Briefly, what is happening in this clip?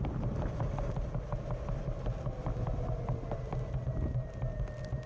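Onewheel XR's electric hub motor whining as it rides, its pitch drifting with speed, over steady tyre rumble on asphalt heard right beside the wheel.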